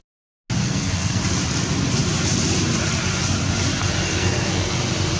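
Steady outdoor background noise, a low rumble with a hiss over it, cut by a brief total dropout of silence about half a second in.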